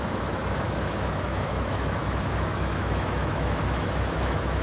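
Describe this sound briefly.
Paccar MX-13 inline-six diesel in a Peterbilt 579 day cab idling steadily.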